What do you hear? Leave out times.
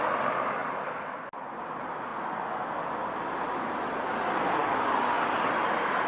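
Street traffic: cars passing along a road, the noise swelling and fading as each goes by, broken by several abrupt cuts between clips.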